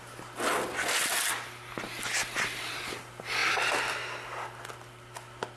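Rustling and scraping handling noises from body-filler work, in two short spells with a few light clicks between them.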